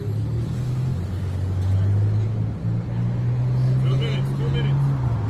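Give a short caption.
A large vehicle's engine running nearby, a steady low hum that steps up and down in pitch several times, over street traffic and a few indistinct voices.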